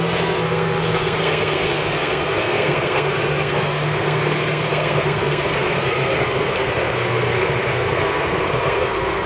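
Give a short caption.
Motorcycle engine running under way, its pitch shifting up and down several times with the throttle, under heavy wind and road noise.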